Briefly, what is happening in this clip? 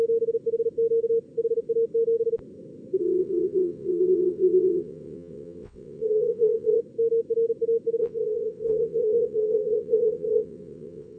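Fast Morse code (CW) from SkookumLogger's contest practice simulator: callsigns and exchanges keyed as on-off tones at a lower and a higher pitch that take turns, over a steady hiss of simulated band noise heard through a narrow receive filter.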